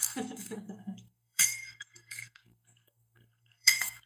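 Fork clinking against a clear glass plate, with two sharp clinks, about one and a half and four seconds in.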